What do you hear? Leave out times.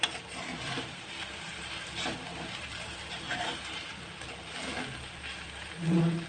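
Chowmein noodles and vegetables frying in a kadhai over high heat, a steady faint sizzle, with a spatula stirring and knocking against the pan at irregular intervals.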